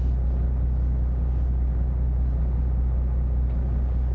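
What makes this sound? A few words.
ship engine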